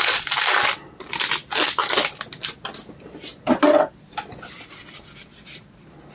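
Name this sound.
booster pack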